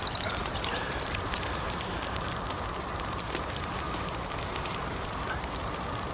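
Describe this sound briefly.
Campfire crackling softly, with many small scattered pops over a steady hiss.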